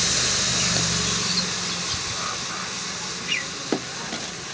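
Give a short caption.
Cold buffalo-milk cream (malai), straight from the freezer, hissing and sizzling as it hits a hot kadhai.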